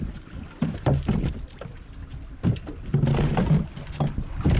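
Small fishing boat at sea: uneven low rumble of wind and water on the microphone, with scattered knocks and thumps on the hull, the sharpest about a second in.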